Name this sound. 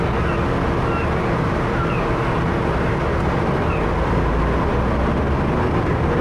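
bus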